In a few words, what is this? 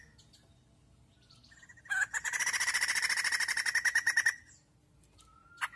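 laughingthrush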